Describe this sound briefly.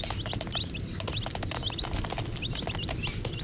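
A group of baby chicks peeping continuously in short high chirps, with many small sharp taps mixed in.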